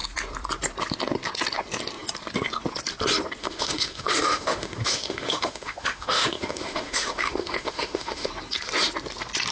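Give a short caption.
A person biting and chewing braised meat close to a clip-on microphone, with frequent irregular sharp crunches.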